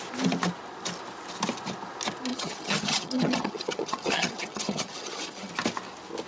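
Gloved hands pushing and working the plastic parts of a Peugeot 1.6 HDi diesel fuel filter housing into place: irregular clicks, knocks and rubbing of plastic at uneven intervals.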